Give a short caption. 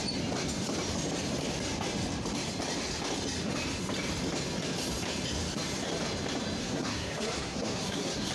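Loaded freight wagons of a freight train rolling past at close range, a steady loud rumble with the wheels clattering over the rail joints.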